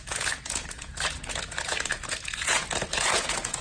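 Foil wrapper of a Pokémon TCG booster pack crinkling as it is torn open by hand, a run of crackles with one louder crackle near the end.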